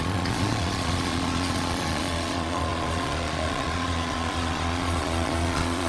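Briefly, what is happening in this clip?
Computerized quilting machine sewing a comforter, its stitching head running with a steady mechanical hum, over the drone of more quilting machines running on the factory floor.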